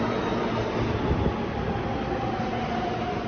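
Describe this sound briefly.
R160B subway train with Siemens propulsion pulling into an underground station and braking: a loud rumble of steel wheels on rail, with the propulsion's electric whine falling in pitch as it slows.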